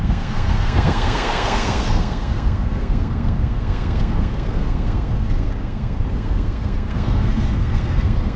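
Wind buffeting the microphone of a camera on a moving bicycle, a loud, steady low rumble. About half a second in, a brief rushing hiss swells up and fades away again.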